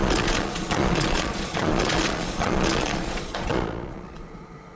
werkhalle - kettenherstellung - ältere maschine 02
aufnahme mit direktmikrophonie stereo
soundmap nrw - social ambiences - sound in public spaces - in & outdoor nearfield recordings
frohnstr, fa. pötz und sand